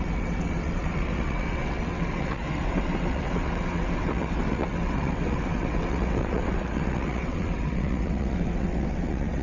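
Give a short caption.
Vehicle driving along a road, heard from inside: a steady rumble of engine and tyres at an even speed.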